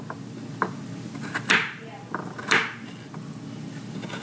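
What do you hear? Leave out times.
Kitchen knife cutting baby carrots on a wooden cutting board.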